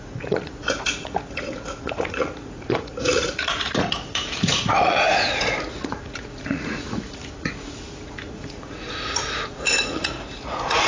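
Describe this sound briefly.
Close-miked eating of ramen: several loud noodle slurps, constant chewing, and chopsticks clicking against a glass bowl.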